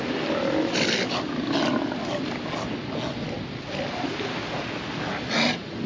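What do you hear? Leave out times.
A colony of South American sea lions calling: many overlapping deep growls and barks from bulls.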